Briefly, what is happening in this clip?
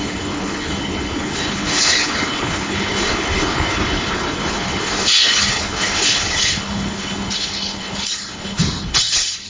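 Thread-rolling machine running steadily, with several sharp metallic clinks of steel threaded rods striking one another.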